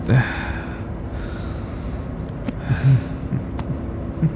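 A man breathing heavily: two loud, noisy breaths, one just after the start and one about three seconds in, with softer breaths after, over a faint steady hum.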